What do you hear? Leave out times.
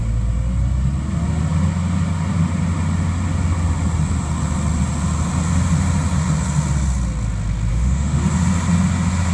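Mustang MTL325 compact track loader's diesel engine running under load as it pushes dirt, the engine note shifting up and down with the work.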